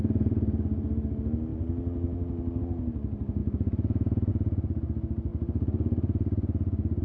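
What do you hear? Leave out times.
Polaris ATV engine running while riding a rough trail, its pitch rising and falling several times with the throttle. A few sharp knocks and clatters stand out.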